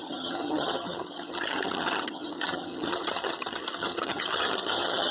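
Hands rummaging in a cardboard shipping box packed with newspaper: irregular rustling and crinkling of paper, with scattered light knocks and scrapes of cardboard.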